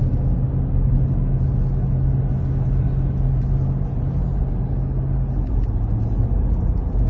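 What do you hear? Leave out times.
Steady low rumble of a moving car's engine and tyres heard from inside the cabin.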